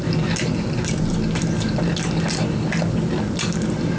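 Close-miked chewing of a mouthful of macaroni and cheese: wet smacking clicks of the mouth, irregularly about twice a second, over a low steady hum.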